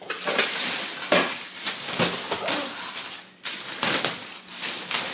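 Clear plastic wrapping crinkling and rustling in quick, uneven handfuls as it is pulled off a new walking-pad treadmill.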